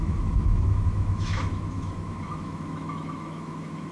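Water at a kitchen sink with a stainless steel bowl: a low rush of water for the first second and a half, then one short splash.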